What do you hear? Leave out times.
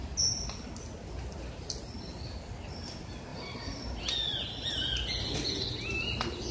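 Birds chirping in short, scattered calls over a low, steady background rumble, with a few sharp clicks.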